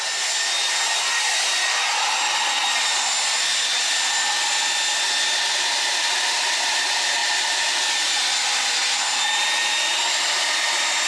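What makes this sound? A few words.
hair dryer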